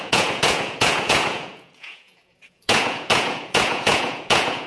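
Pistol shots fired in quick succession: a string of five, a pause of about a second and a half, then five more, each shot with a short echoing tail.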